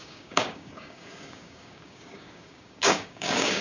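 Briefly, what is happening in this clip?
A Quiksilver T-shirt being torn apart by hand, its fabric ripping in short bursts.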